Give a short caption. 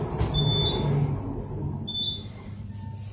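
ThyssenKrupp elevator car descending.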